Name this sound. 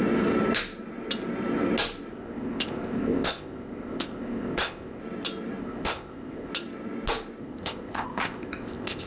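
hammer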